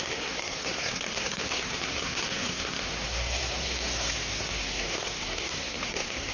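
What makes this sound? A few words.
rain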